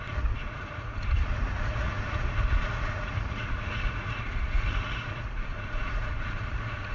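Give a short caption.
Wind buffeting the microphone of a bike-mounted or helmet camera, mixed with the rumble and rattle of a downhill mountain bike's tyres and frame over a dirt trail at speed.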